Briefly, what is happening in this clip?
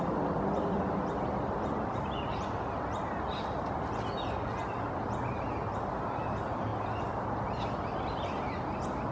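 Small birds chirping and twittering over steady background noise.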